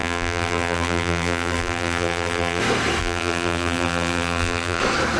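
Peppercorn A1 three-cylinder Pacific steam locomotive 60163 Tornado running steadily with a passenger train, coming closer and passing right by near the end, with the noise of its exhaust, wheels and rails.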